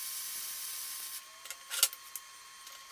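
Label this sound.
MIG welder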